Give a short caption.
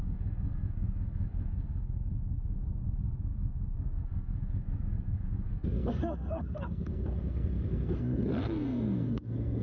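2017 Kawasaki ZX-10R's inline-four engine idling.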